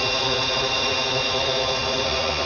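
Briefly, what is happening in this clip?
X8 coaxial octocopter's eight electric motors and propellers hovering, a steady multi-toned hum that holds its pitch.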